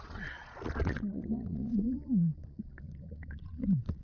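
Sea water lapping and splashing at a phone camera held at the surface, then the muffled, gurgling sound of the phone dipped underwater, with a low wobbling tone that rises and falls and a short falling tone near the end.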